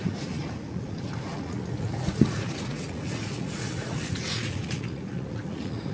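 A person quietly chewing a mouthful of freshly cooked meat, with soft mouth sounds and two short clicks.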